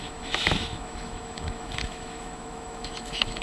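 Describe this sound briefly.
Small clicks and scrapes of a thermoelectric (Peltier) cooling module being pried apart by hand and its finned aluminium heat sink handled.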